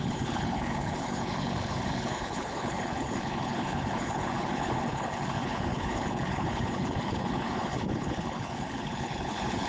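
Vintage Nuffield tractor engine running steadily, belt-driving a saw bench through a long flat belt. A single sharp knock about seven and a half seconds in.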